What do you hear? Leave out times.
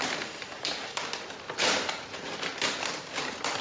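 Brown kraft-paper plant wrapping being cut and pulled open by hand.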